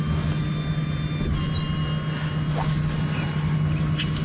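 A boat motor runs steadily with a low hum and a high whine. Its pitch drops slightly about one and a half seconds in, as the motor speed is eased off.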